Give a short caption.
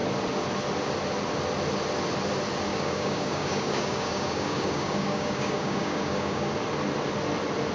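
Steady hum of screen-printing workshop machinery, carrying several steady tones.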